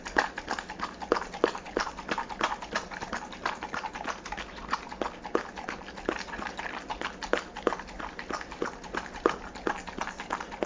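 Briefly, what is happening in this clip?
Dog licking and eating raw egg yolk and ground raw salmon and beef liver off a wooden cutting board.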